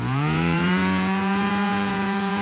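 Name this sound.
brush cutter engine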